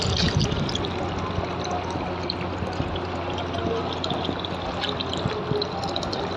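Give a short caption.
Water pouring steadily from the spout of a grey stone pot fountain into its stone basin, splashing and trickling over pebbles.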